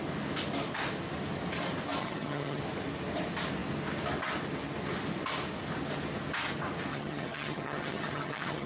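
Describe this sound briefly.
Indesit IDC8T3 8 kg condenser tumble dryer running through its drying cycle.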